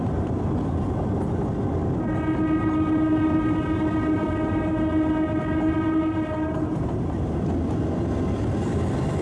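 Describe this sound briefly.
Kurobe Gorge Railway narrow-gauge trolley train running, with a steady rumble of wheels on rails.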